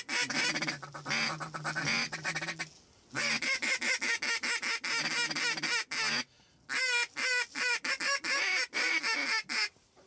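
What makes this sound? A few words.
waterfowl call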